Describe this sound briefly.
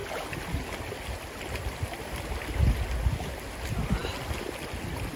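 Shallow river flowing, with water sloshing around people lying in it and wind buffeting the microphone in uneven low gusts.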